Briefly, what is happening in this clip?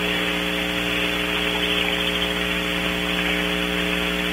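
Steady electrical hum with a layer of hiss from a nest-box camera's microphone, broken only by a few faint, brief sounds.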